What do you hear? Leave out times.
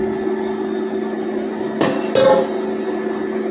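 A large metal spoon scraping and knocking inside an aluminium pot as chana dal and turnip pieces are stirred into the gravy.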